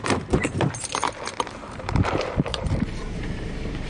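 Keys jangling with a quick run of clicks and knocks, then a car's steady low rumble from about two seconds in.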